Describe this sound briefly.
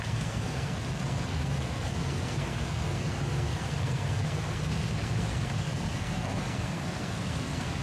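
Steady rain falling during a thunderstorm, an even hiss of rain.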